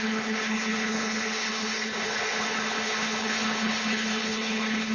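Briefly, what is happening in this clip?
CNC milling machine roughing a mahogany pattern with a 3/4-inch carbide end mill at about 3,300 RPM: a steady spindle whine under a loud hiss of wood being cut into chips.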